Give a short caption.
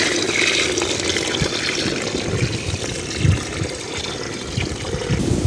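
Water being poured into the pot of chicken curry: a faint trickling, splashing pour.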